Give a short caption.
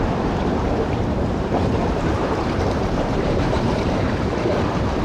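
Steady wash of small waves on a rocky shoreline mixed with wind rumbling on the microphone.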